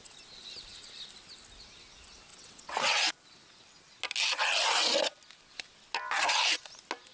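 A utensil scraping and stirring through thick white sauce in a large pan, in four strokes starting about two and a half seconds in, each under a second long.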